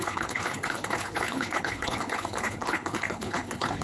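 Applause from a small group of people: sharp, separate hand claps, several a second, that stop near the end.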